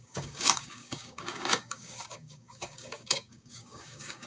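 Corrugated cardboard box being handled and its flaps pulled open: scattered scrapes and rustles of cardboard, with three sharp clicks standing out.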